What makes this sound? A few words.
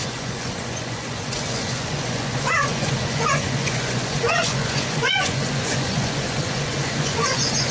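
animal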